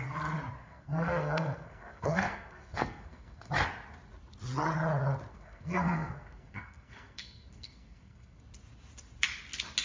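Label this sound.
dog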